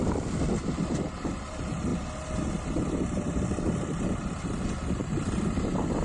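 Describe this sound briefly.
New Holland 5500 55 hp tractor's diesel engine running steadily under load as its front dozer blade pushes soil across the field.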